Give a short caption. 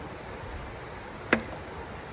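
Folding knife slicing through a sausage.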